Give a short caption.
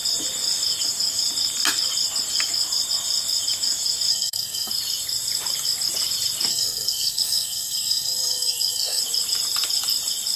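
Crickets chirping steadily in a high-pitched, pulsing trill.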